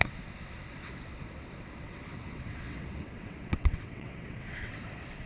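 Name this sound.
wind noise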